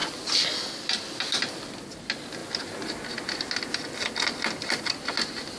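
Scattered light clicks and taps of hands handling the hard disk drive and its metal mounting inside an opened all-in-one computer, coming thicker in the second half.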